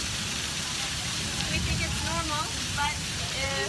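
Heavy tropical downpour drumming steadily on the street and pavement in a thunderstorm, with voices talking over it in the second half.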